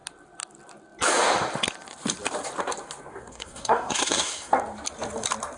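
A loud sudden blast about a second in, with a hissing tail, as a police less-lethal round is fired up into the ceiling space, followed by scattered knocks and clatter.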